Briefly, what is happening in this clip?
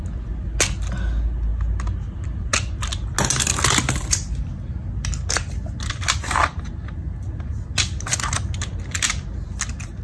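Irregular sharp clicks, snaps and scrapes of a plastic three-pole circuit breaker being handled and worked at with hand tools, over a low steady hum.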